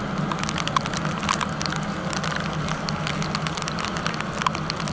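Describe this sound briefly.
Yamaha R15 V3's single-cylinder engine running steadily under way on a wet road, with wind noise and many sharp ticks of raindrops hitting the helmet camera.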